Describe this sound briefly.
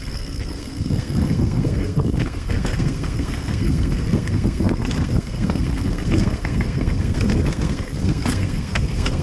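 Mountain bike riding fast down a dirt singletrack: a loud, continuous rumble of knobby tyres over the ground, with the chain and frame rattling and knocking over roots and bumps.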